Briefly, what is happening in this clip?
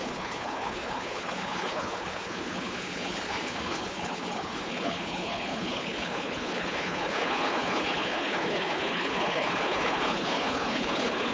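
Jet engines of a Boeing 737-800 airliner as it touches down and rolls out on a wet runway.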